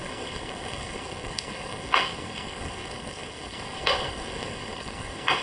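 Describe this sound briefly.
Computer mouse button clicking.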